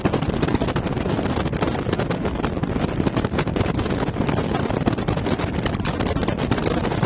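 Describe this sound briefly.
Loud, steady wind rushing and buffeting over the camera microphone, with constant small crackles, from the airflow of a paraglider in flight.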